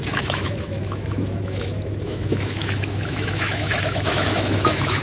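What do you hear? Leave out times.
Water sloshing and trickling in a tub as hands dip a sand-cement chunk and crumble it under the water, with many scattered sharp gritty clicks. A steady low hum runs underneath.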